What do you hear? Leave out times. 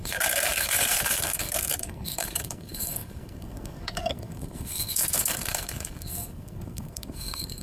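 Metal items, likely camp cookware or utensils, clinking and scraping in several bursts with a slight ringing.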